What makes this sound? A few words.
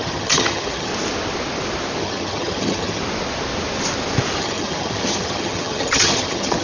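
wood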